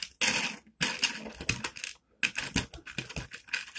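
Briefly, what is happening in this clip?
Loose plastic Lego bricks clattering and scraping in a quick, irregular run of short bursts as a hand rummages through a pile of pieces.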